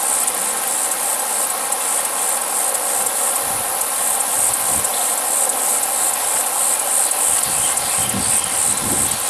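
Steady high-pitched insect chorus, pulsing rapidly without a break, with a few faint low rumbles in the middle and later part.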